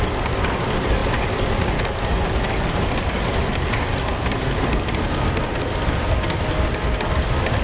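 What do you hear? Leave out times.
Garden-railway model freight cars rolling steadily past on the track: a continuous rumble of many wheels on the rails with a dense, rapid clicking over it.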